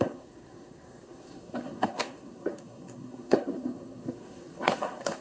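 Small plastic toy figures being handled and set down on a tabletop: a scatter of light knocks and clicks, about eight or nine in all, the sharpest just after the start and again around the middle.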